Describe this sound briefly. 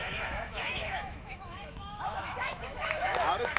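Players shouting to each other across an open field, the words unclear.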